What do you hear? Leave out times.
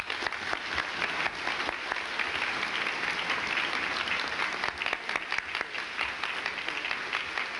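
Audience applauding.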